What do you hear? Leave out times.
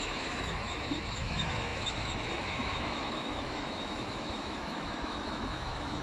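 Steady outdoor street background: wind buffeting the microphone and distant road traffic, with a faint, steady high-pitched whine.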